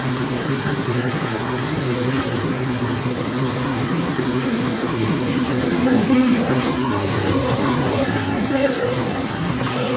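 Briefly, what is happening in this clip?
Passenger train running past along a station platform, a steady rumble of coaches and wheels on the rails.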